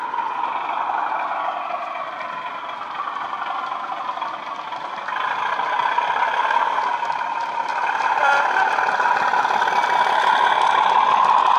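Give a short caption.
Sound-fitted Bachmann Class 37 model diesel locomotive under power: its decoder plays a recorded Class 37 English Electric diesel engine sound through a pair of 20x20x7 mm speakers.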